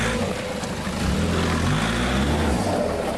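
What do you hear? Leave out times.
Four-wheel-drive vehicles driving through a muddy bush track, their engines running under load.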